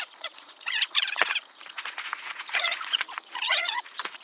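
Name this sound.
footsteps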